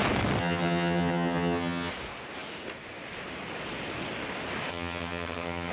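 Rushing wind buffeting the camera's microphone during a tandem skydive in freefall, a loud steady roar that eases a little about two seconds in.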